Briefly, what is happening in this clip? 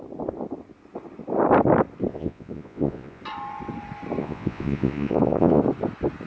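Gusty wind buffeting the camera's microphone in loud, irregular rushes with short lulls between them.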